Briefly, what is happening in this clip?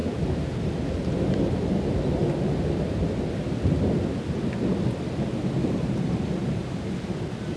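A long peal of rolling thunder.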